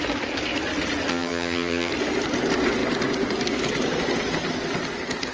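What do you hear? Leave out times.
G-scale model freight train rolling past on garden track.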